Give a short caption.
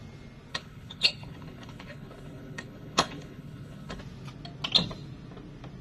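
Clicks and knocks of the generator's hinged control-panel cover being lifted and its prop rod set in place: a handful of sharp clanks.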